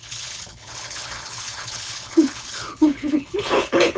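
A steady rustling noise for about two and a half seconds, then a child's muffled giggles near the end.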